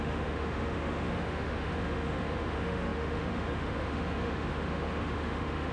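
Ship's engine-room machinery running steadily with the ballast pump on: a loud, deep hum with a faint steady tone above it.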